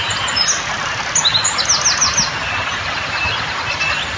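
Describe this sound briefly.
Songbirds singing over a faint steady hiss of outdoor background noise.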